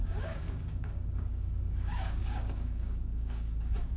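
A zipper on a black soft-sided case being pulled open in two strokes, one about half a second in and a longer one around two seconds in, over a steady low hum.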